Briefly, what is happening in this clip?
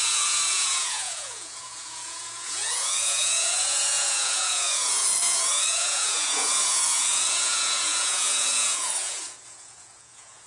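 Electric Duratrax Evader RC truck doing donuts on wet concrete: a high motor-and-gear whine whose pitch wavers as it circles.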